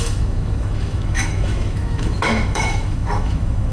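Spoons and cutlery clinking against ceramic plates and bowls during a meal, a few separate clinks with a short ring, over a low steady hum.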